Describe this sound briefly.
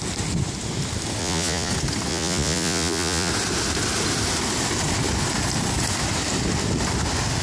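Broken river ice floes moving downstream, grinding and scraping against each other and the rock riprap with a steady hiss. Wind buffets the microphone.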